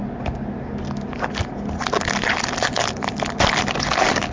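A foil trading-card pack being torn open and crinkled by hand: a few light clicks at first, then about two seconds of dense crackling with a sharp snap near the end.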